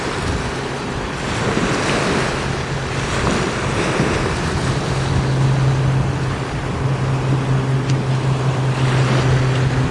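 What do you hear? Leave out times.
Spray planes' engines droning overhead.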